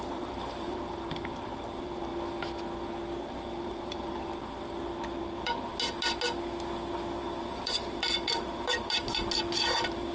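Chopsticks clicking and scraping against a non-stick frying pan as pasta is pushed out of it onto a wooden plate: quiet at first, then a quick run of sharp clicks from about halfway through. A steady low hum runs underneath.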